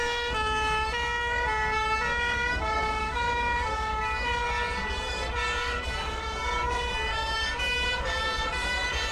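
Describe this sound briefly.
A fire engine's two-tone siren sounding continuously, stepping back and forth between a high and a low note, over a low steady engine rumble.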